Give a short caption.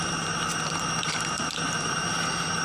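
A steady high whine and hum with scattered small clicks.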